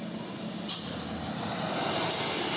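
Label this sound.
truck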